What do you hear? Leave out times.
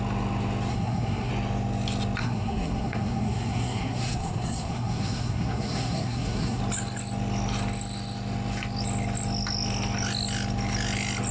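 Steady electrical hum of bench equipment while two soldering irons heat solder on a laptop motherboard. Faint crackling comes with two short stretches of high-pitched sizzling, from flux and solder boiling under the iron tips.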